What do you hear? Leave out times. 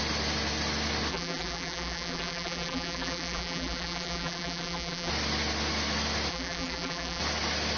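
Large band sawmill running steadily while sawing a trembesi (rain tree) log, a loud, even machine noise with a strong low hum that does not change.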